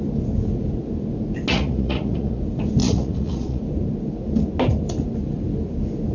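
Three sharp knocks, a few seconds apart, as a cat climbs and jumps about on a wooden cat tree with sisal-wrapped posts, over a faint steady low hum.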